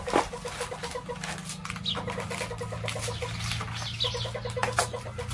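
Irregular clicks and rustles of spinach being cut with a knife and plastic packets being handled, with a bird chirping briefly twice in the background over a steady low hum.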